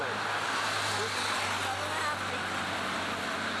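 Road traffic close by: a motor vehicle running with a steady low engine hum under a wash of road noise, easing off near the end.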